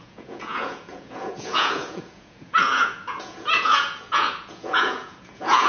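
Puppy barking in a string of short, high-pitched barks, roughly one a second.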